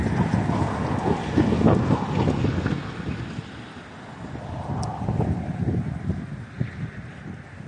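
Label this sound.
wind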